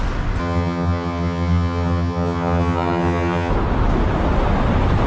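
Road traffic at a busy street junction: cars passing in a steady rumble that grows a little louder about two and a half seconds in.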